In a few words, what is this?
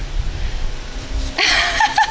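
laughter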